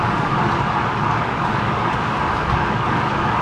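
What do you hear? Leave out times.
Model freight train cars rolling along the track, their wheels making a steady, even running noise with no clicking rhythm.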